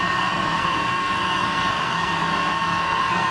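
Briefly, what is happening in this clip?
De Havilland Venom jet fighter's de Havilland Ghost turbojet running steadily on the ground: a constant rush with a high, steady whine over it.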